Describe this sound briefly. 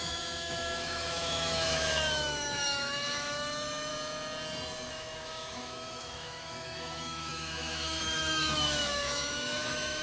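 Align T-Rex 600 Nitro Pro RC helicopter in flight, its nitro engine and rotors whining steadily.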